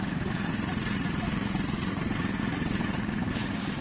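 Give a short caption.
Small engine running steadily, driving a portable rice thresher while bundles of rice stalks are fed into its spinning drum.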